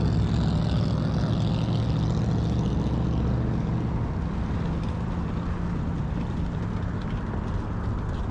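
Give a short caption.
A city bus's engine running close by as it passes in the street, over steady traffic noise.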